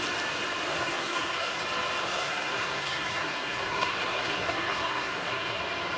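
Loaded freight train of sand cars rolling past: a steady rolling rumble of steel wheels on rail with a few faint, steady high tones above it.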